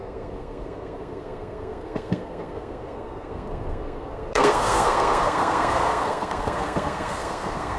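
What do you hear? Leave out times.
Passenger train running at speed, wheels rumbling and clattering over rail joints and points, heard from the coach doorway.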